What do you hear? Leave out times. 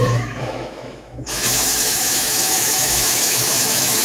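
Bathroom sink tap running steadily while a freshly shaved face is rinsed.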